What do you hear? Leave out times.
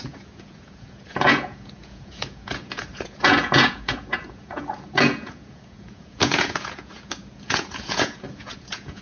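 A deck of oracle cards being shuffled by hand, the cards flicking and slapping together in a series of short, irregular bursts with gaps between.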